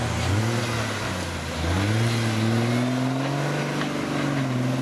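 Off-road buggy engine revving hard under load while climbing a steep dirt bank. The revs rise, sag for a moment just before two seconds in, then climb again and hold.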